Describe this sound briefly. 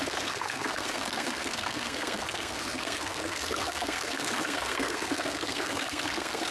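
Shallow stream running fast over and between rocks: a steady, unbroken rush of water.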